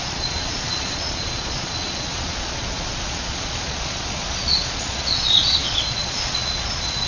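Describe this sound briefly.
Outdoor ambience of birds chirping in several short flurries, with a thin high trill repeating now and then, over a steady bed of background noise.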